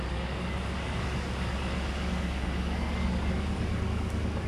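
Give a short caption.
Pickup truck driving past towing a tandem-axle utility trailer loaded with IBC totes.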